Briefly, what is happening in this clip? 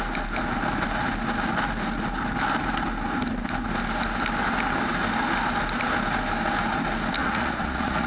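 Steady rumble of the chase vehicle's engine and road noise picked up by a GoPro, with a faint steady hum and scattered light ticks on top.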